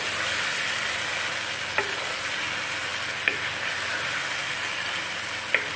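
Sliced eggplant and tomato masala frying in oil in a pan: a steady sizzle, with a spatula knocking against the pan three times while stirring.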